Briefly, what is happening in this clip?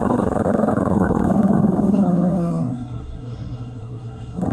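A dog growls in two long, low stretches.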